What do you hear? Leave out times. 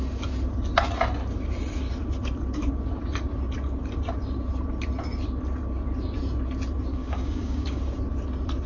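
Spoons clinking and scraping against a grill pan while food is scooped up and eaten.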